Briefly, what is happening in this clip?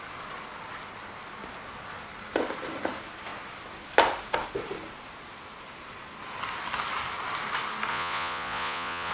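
A few knocks and clicks of handling close to the microphone.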